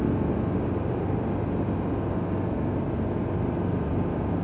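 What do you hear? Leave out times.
Volvo Penta IPS500 diesel engines of a planing motor cruiser running steadily under power while it speeds up towards 3,000 rpm, a low hum under a constant rush of wind and water.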